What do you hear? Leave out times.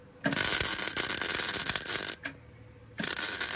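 MIG welder arc-welding a steel plate in short runs.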